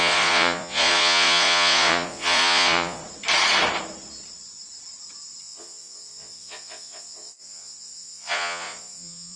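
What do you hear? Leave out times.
Power drill running in bursts: two short runs.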